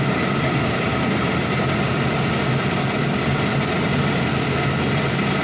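Steady engine drone and road noise inside the cabin of a car driving in traffic.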